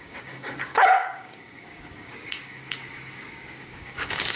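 A young Siberian husky gives one short bark about half a second in. Two faint clicks follow, then a burst of rustling near the end.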